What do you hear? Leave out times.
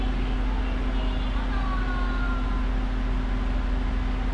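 Idling car engine heard from inside the cabin: a steady low rumble.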